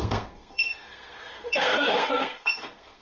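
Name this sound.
thermostat alarm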